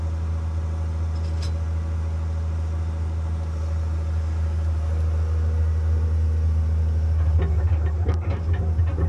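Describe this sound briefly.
Tracked excavator's diesel engine running steadily with a deep hum.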